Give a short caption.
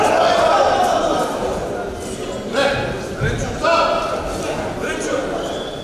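Men's voices calling out in a large, echoing sports hall.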